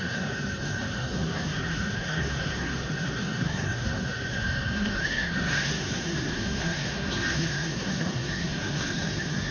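JJRC H36 micro drone hovering: its four tiny propeller motors give a steady high whine. The pitch dips briefly and springs back again and again as the throttle is corrected.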